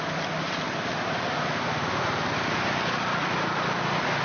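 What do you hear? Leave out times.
Steady noise of passing road traffic.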